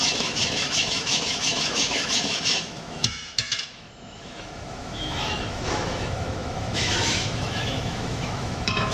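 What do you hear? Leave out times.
Metal spatula scraping and stirring thick Mysore pak mixture of gram flour and ghee in an iron kadai, in quick repeated strokes.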